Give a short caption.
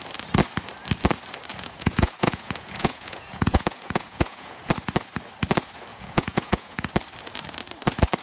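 A fireworks display.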